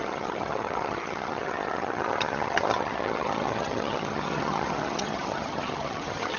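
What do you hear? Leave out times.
Steady city street traffic noise with a few small clicks.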